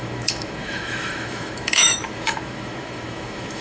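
A few light clicks from a small metal dental probe as it touches down, the one about two seconds in a brief metallic clink, over a steady low hum.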